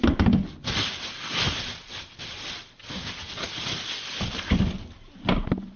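Plastic grocery bag rustling and crinkling as a store-wrapped beef roast is handled, with a few knocks of things set down on the counter.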